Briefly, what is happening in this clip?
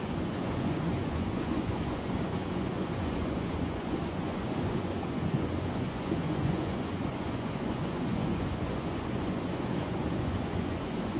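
River rapids running over rock ledges and through pools: a steady, unbroken rush of white water.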